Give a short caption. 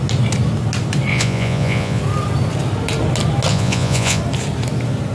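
Crinkling of a lollipop's wrapper as fingers handle it and start to peel it open.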